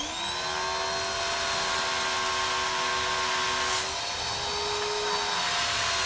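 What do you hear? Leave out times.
Pressure washer feeding an undercarriage multi-jet sprayer.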